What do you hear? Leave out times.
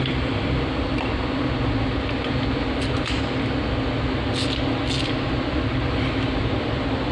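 Socket ratchet clicking in short, irregular runs as spark plugs are tightened down, over a steady background hum.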